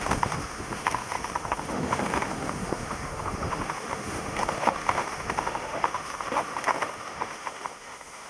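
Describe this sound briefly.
Mountain bike riding down a rocky forest trail: tyres rolling and crunching over dirt and stones, with the bike rattling and knocking over bumps.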